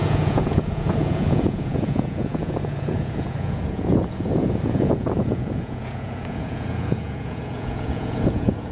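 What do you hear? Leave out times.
Carbureted 460 V8 of a 1977 Lincoln Continental Town Car idling steadily while still cold after a cold start.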